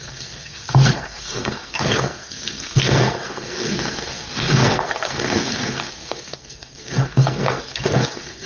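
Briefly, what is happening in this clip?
Hands squeezing and crushing dry, crumbly grey powder and small chunks in a plastic tub: irregular gritty crunching and rustling with sharper crunches now and then.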